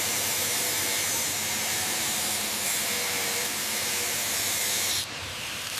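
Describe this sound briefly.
Angle grinder grinding a steel hull plate.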